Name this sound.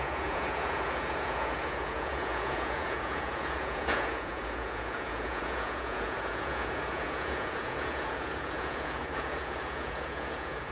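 rail cradle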